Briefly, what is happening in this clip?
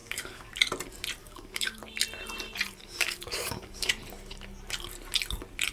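Close-up wet chewing and lip smacking of rohu fish curry and rice, with many short sharp clicks and smacks, and the soft squish of fingers picking at a fish head in oily curry on a steel plate.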